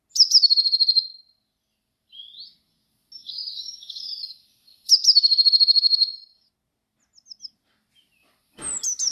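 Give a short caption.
Small songbirds singing.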